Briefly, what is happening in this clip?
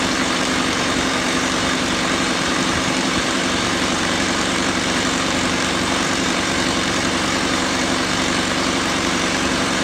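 Caterpillar D2 crawler tractor engine running steadily.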